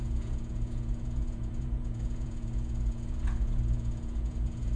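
Room tone: a steady low hum with a few faint tones held over it, and one faint click about three and a half seconds in.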